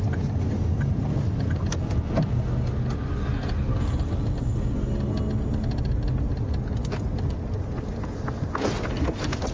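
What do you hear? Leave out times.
Car cabin road noise.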